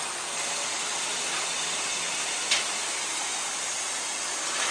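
Steady hiss of a heating tool warming a large yacht propeller as coating is brushed on, with two short ticks, one a little past halfway and one near the end.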